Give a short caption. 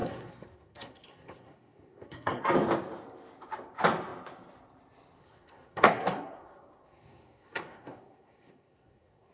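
Scattered knocks, clicks and rattles of sheet-metal panels, parts and tools being handled on an outdoor air-conditioning condenser unit during a fan-motor swap.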